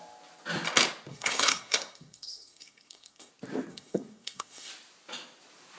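Irregular rustling and knocking handling noises, in two clusters about half a second in and about three and a half seconds in.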